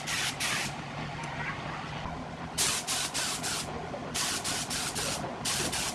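Compressed-air paint spray gun spraying in rapid short hisses, about three a second, in groups broken by short pauses, as black paint is applied in quick passes. A steady low hum runs underneath.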